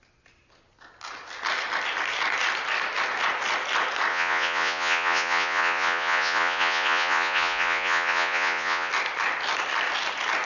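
Audience applauding: dense clapping that starts suddenly about a second in after a short hush, holds steady, and fades away near the end.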